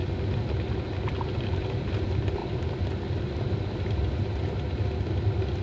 time to boil eggs or to cook pasta
cooking, kitchen, stove